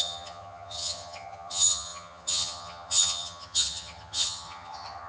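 Small metal and plastic parts being handled and fitted onto a Stihl FS76 trimmer's engine during reassembly: about seven short, faint clicks and rattles, roughly one every half second.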